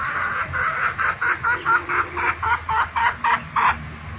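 A chicken clucking in a fast run of about a dozen short, even clucks, roughly four a second, which stops near the end.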